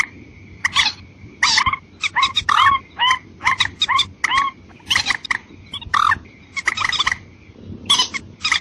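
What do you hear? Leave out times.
Watercock calls.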